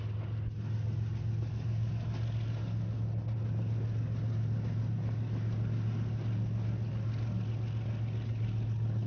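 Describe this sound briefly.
GEU-class diesel-electric locomotive's engine running steadily under load as the train gets under way, a loud, even low drone heard from beside the cab.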